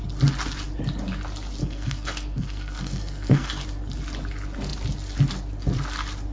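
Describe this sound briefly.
Gloved hands kneading a wet ground-meat mixture in a ceramic bowl: irregular squelching and slapping as the just-added water is worked into the meat.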